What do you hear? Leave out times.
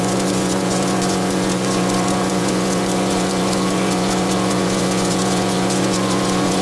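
A steady hum made of several unchanging tones, with three short faint clicks.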